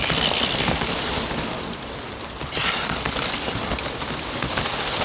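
Mountain bikes passing close on a dirt and leaf-strewn trail: tyres hissing and crackling over the ground, with scattered clicks and rattles, loudest as a rider goes right by near the end.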